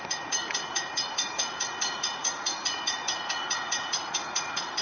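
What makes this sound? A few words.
crossing bell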